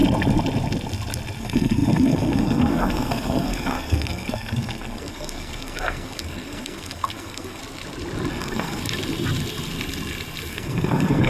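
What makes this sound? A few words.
scuba bubbles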